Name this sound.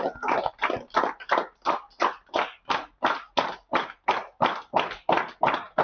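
clapping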